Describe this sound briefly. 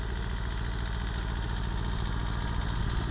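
Large Fendt farm tractor diesel engines running steadily under load in field work, heard as several separate recordings cut together, each changing abruptly.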